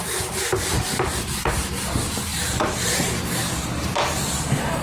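Steady scratching and rubbing of writing on a surface, broken by four sharp taps.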